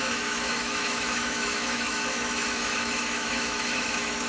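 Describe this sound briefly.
Film projector running with a steady motor whir and hiss.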